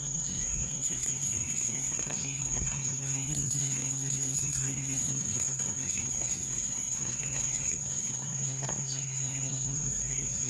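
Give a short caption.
A steady, high-pitched chorus of night insects such as crickets, over a low steady hum, with scattered small crackling clicks throughout.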